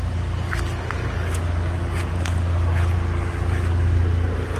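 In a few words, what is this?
engine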